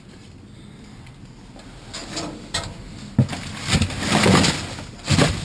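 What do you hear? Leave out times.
A hand-held pole or hook prodding trash in a dumpster.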